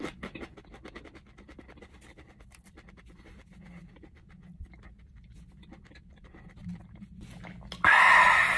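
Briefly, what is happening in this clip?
Crunching and chewing of Paqui One Chip Challenge tortilla chips in the mouth.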